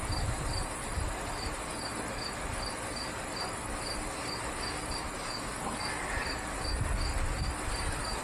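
A cricket chirping steadily, about two and a half short high chirps a second, over irregular low rumbles that swell near the end.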